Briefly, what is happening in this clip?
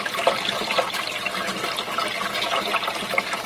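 Bell siphon in a PVC standpipe draining an aquaponics grow bed: a steady rush of water with irregular small gurgles as the siphon pulls the bed down toward the slits in the bell that will let air in and break it.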